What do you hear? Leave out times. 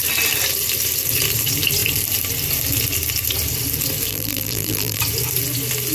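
Sliced red onions hitting hot oil in an aluminium pressure cooker: a low hum.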